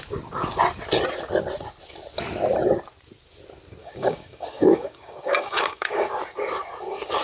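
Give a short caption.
Presa Canario dogs play-fighting, growling in irregular short bursts.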